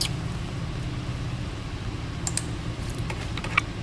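A handful of separate computer keyboard clicks, spaced irregularly, over a steady low hum of room tone.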